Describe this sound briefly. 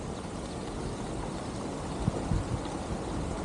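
Outdoor ambience: wind buffeting the phone's microphone over a low steady rumble.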